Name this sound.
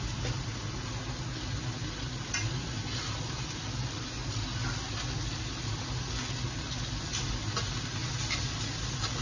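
spoon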